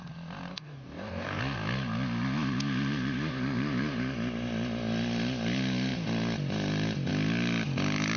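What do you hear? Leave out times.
Honda CRF450R single-cylinder four-stroke dirt bike engine under hard throttle on a steep hill climb.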